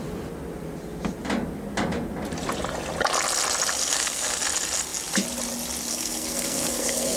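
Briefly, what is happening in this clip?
Consul CWL16AB 16 kg top-load washing machine filling.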